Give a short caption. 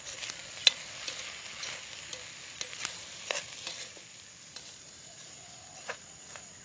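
Crickets and other insects trilling in a steady high chorus with a repeating chirp.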